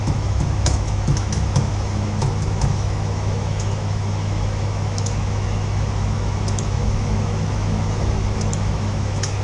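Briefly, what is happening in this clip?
Scattered light clicks and taps over a steady low hum.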